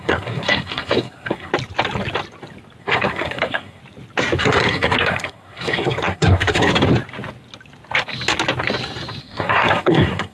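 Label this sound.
fishing boat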